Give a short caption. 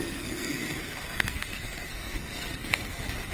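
Wind noise on a handheld camera's microphone, with skis or a snowboard scraping over groomed snow during a descent.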